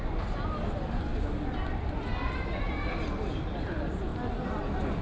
THSR Hsinchu Station, 竹北市 - Walk in the station hall
Walk in the station hall, Station information broadcast
Zhubei City, 高鐵七路6號